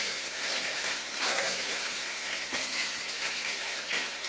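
Congregation in a large hall applauding: a steady wash of scattered clapping with faint voices mixed in.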